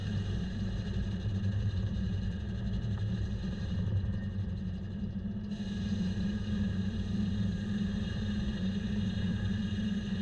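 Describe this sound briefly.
Diesel-driven circle sawmill running steadily, its large circular blade sawing hemlock as the carriage feeds the cant through, over a constant engine hum.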